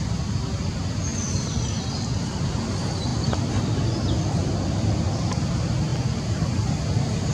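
Steady low outdoor background rumble, with faint high-pitched bird calls that slide downward about a second in and again near the end.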